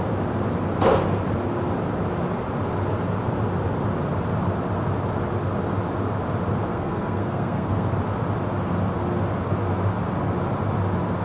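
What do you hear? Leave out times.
Steady hum and hiss of a stationary MTR M-Train metro car standing at the platform with its doors open.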